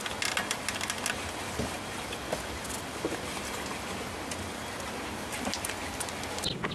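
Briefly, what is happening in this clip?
Hand work on a motorcycle's exhaust: scattered clicks, light knocks and scraping or rustling of hands, cloth and parts.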